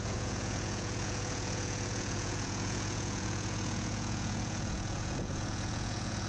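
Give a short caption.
Swaraj 963 FE tractor's diesel engine running steadily under load, driving a multicrop thresher through its PTO.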